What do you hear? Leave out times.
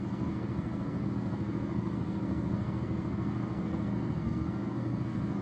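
Cummins ISC inline-six diesel engine of a 1999 NovaBus RTS transit bus, heard from on board, running steadily at an unchanging pitch as at idle.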